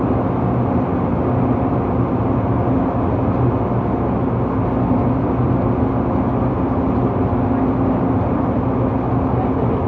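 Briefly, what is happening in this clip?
Drilling-rig floor machinery running steadily: a loud, constant mechanical drone with several steady humming tones beneath it.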